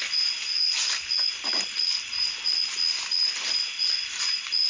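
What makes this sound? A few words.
insect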